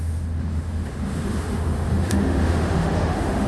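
A steady low hum with a faint rumbling background, and one sharp click about two seconds in.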